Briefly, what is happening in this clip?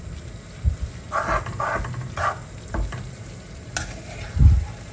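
Kitchen cooking sounds.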